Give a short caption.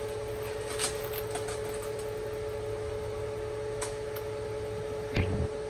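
A steady two-tone hum, with a few sharp knocks over it.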